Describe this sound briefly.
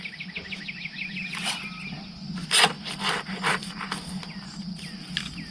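Small garden shovel scraping and dirt being packed into concrete block hollows.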